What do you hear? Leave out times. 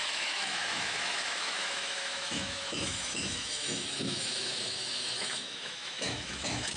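Hand-held electric hammer tool with a flat chisel bit hammering into a red laterite brick wall, cutting a groove to bury electrical conduit.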